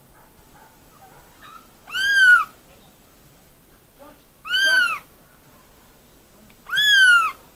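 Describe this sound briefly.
A kitten meowing.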